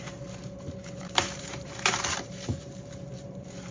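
Plastic cling wrap crinkling as it is stretched and smoothed over a wooden rolling board, with a sharp tap about one and a half seconds in and a short rustle just after two seconds. A faint steady hum runs underneath.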